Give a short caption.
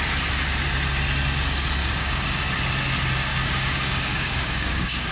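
Large farm tractors' diesel engines droning steadily as they drive slowly past in a column with car traffic.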